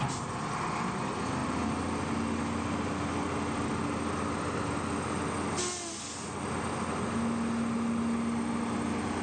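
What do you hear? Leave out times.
A 1996 International 4900 dump truck's DT530 inline-six diesel running steadily, with a few short hisses of air from the truck's air brake system.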